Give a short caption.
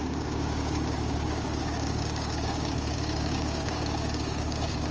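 John Deere 5310 tractor's three-cylinder diesel engine running steadily under load, driving a PTO rotavator that churns through banana stems and soil.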